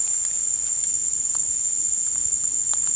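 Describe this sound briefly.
A steady, high-pitched chorus of insects trilling without a break, with a few faint scattered clicks.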